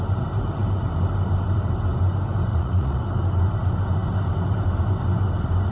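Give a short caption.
Steady low rumble of a car being driven slowly, heard from inside the cabin.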